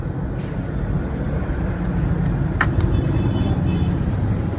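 A steady low hum with a single sharp click a little under three seconds in, as hands work the cables and connectors on a desktop motherboard, followed by a faint high whine lasting about a second.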